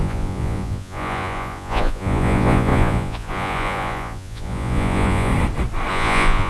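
A person breathing heavily close to the microphone, about six breaths in a row, each roughly a second long, the last ones the loudest, over a low rumble of wind on the microphone.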